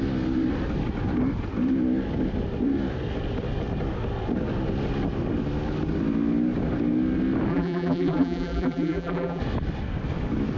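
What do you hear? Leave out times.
2022 Husqvarna TE250i single-cylinder, fuel-injected two-stroke engine being ridden off-road, its revs rising and falling over and over as the rider works the throttle.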